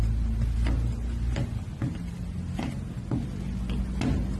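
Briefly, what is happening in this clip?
Metal palette knife cutting through thick paint and tapping and scraping on the board beneath.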